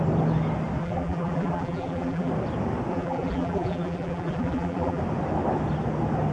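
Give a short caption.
Steady outdoor background noise with a low hum and faint high chirps now and then; the siren itself is not sounding.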